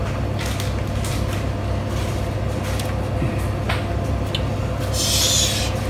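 Hands and a knife working wet turtle meat on a cutting board: soft squishes and a few light taps over a steady low hum, with a short hiss a little after four and a half seconds in.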